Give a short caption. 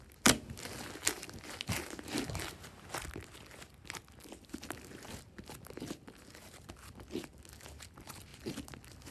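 Hands kneading, squeezing and stretching a large mass of thick, bubbly slime.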